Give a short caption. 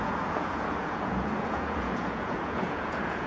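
Steady outdoor background noise with a low rumble, like distant traffic, and a few faint scrapes and ticks from a long-handled hand tool working leaf-covered ground.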